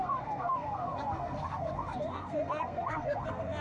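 Police vehicle siren sounding in quick repeated falling sweeps, about three a second. About halfway through it changes to a rapid rise-and-fall yelp.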